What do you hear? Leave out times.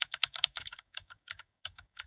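Typing on a Redragon mechanical keyboard.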